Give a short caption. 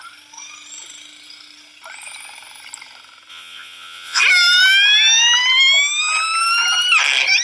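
Orca calls.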